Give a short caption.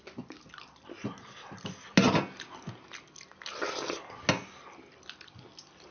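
Mukbang eating sounds from hand-eating: wet smacking and slurping of dhido and chicken gravy, with scattered clicks and knocks of brass plates and bowls.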